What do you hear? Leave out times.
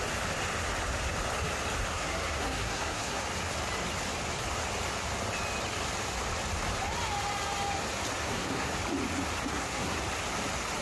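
Steady rushing noise of wind on the microphone.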